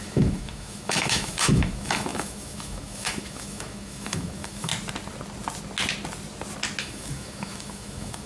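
Paper bag of flour crinkling in the hand as it is tipped to pour into a plastic mixing bowl: a handful of short, sharp crackles, all faint.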